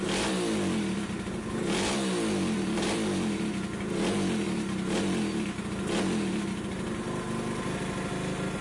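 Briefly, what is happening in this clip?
Stomp 140cc pit bike's single-cylinder four-stroke engine idling.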